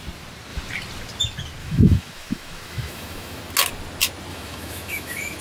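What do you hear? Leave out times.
Hands preparing a curry in a clay cooking pot: scattered clicks, knocks and rustles as drumstick pods, onion, chilli and torn pandan leaves are handled and dropped in.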